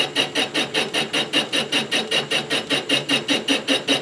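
Knee mill's boring bar taking an interrupted cut in a cement mixer yoke journal: an even, rhythmic pulsing at about eight beats a second, the single-point tool biting on only part of each turn where the bore is out of round.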